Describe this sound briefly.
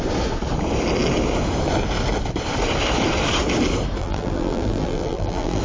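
Wind rushing over the microphone of a body-worn camera as a splitboard slides and carves over wind-packed snow, a steady loud hiss.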